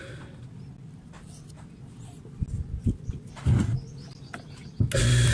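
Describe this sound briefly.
Knocks and clatter of a bench grinder being handled on a wooden table.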